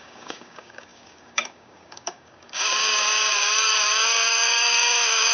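A cordless power driver whines steadily for about three and a half seconds, starting about two and a half seconds in, spinning a clutch-cover bolt in until it bottoms out. Before it come a few light clicks of the bolts and tool being handled.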